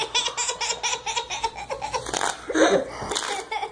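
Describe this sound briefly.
Hearty laughter in a long run of quick pulses.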